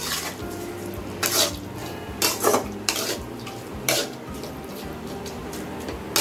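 Metal spatula scraping and clanking against a metal kadai as chicken pieces are stirred in hot oil, a few separate strokes over a light sizzle. Near the end the sizzle becomes louder and steady.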